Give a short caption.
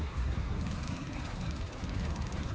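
Street noise heard from a moving bicycle.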